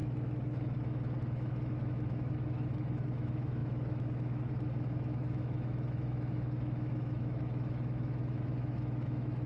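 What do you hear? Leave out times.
Ship's diesel engine running steadily, heard aboard the vessel as an even, unbroken low drone with a steady hum.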